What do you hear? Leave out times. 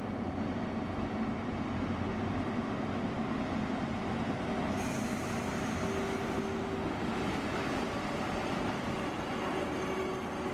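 Container freight train hauled by an EF81 electric locomotive rolling past, the wagons' wheels rumbling on the rails with thin wheel squeals that come and go.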